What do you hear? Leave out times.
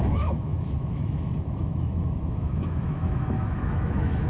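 SkyTrain door chime.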